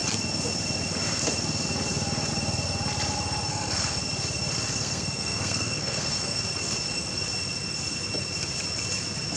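Steady outdoor background noise: a constant low rumble with a thin, steady high whine above it.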